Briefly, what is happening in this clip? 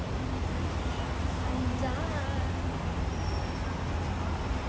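Steady low rumble of road traffic.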